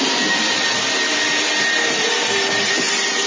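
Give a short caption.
A steady machine noise: a loud hiss with a high whine through it, in two stretches.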